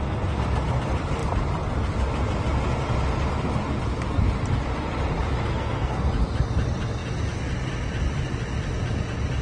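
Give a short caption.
Car engine and road noise heard from inside the cabin.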